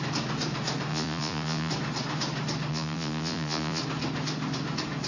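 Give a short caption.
A vehicle running, heard from inside.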